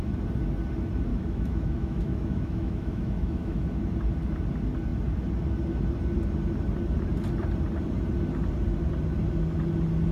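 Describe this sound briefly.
Boeing 737-700's CFM56-7 engines heard inside the cabin from a window seat: a steady low rumble.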